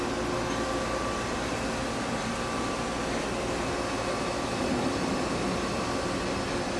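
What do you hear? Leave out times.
Cincinnati-Milacron 18C slant-bed CNC turning center running, giving a steady mechanical hum with an even hiss and a few faint steady tones.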